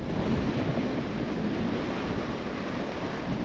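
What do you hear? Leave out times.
Snowboard sliding and carving over snow at speed, with wind rushing over the camera microphone: a steady loud rush that swells and eases slightly as the rider turns.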